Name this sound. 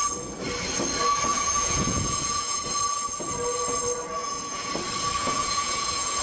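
train wheels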